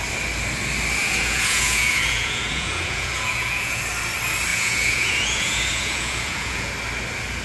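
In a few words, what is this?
RC car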